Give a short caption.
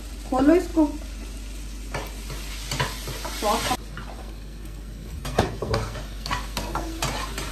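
Food frying in hot oil, sizzling, while a spoon stirs and scrapes in the pan.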